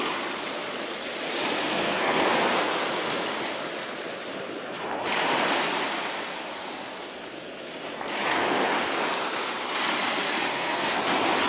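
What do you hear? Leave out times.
Surf breaking and washing up a pebble beach.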